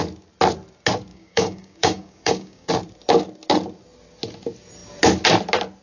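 A wooden baton knocking on the spine of a Wolf 5.56 fixed-blade neck knife, driving it down into the end of an upright stick of wood: nine evenly spaced knocks, about two a second, then after a short pause a quick run of three more.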